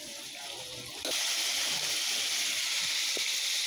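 Whole fish slid into a wok of hot cooking oil: a loud, steady frying sizzle starts suddenly about a second in and keeps going.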